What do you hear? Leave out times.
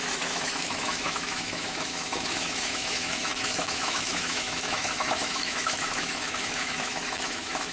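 Hot oil sizzling steadily in a frying pan after deep-frying chicken lollipops.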